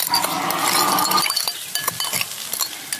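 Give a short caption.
A metal spoon clinking and scraping as it stirs a liquid mixture in a ceramic bowl.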